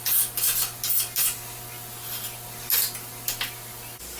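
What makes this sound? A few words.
metal file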